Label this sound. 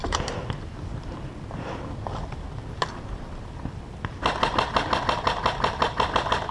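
toy gun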